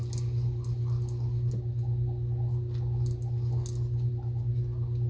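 Light, irregular clicks of a Zebco One Classic spincast reel's small metal and plastic parts being handled and fitted by hand, over a steady low hum.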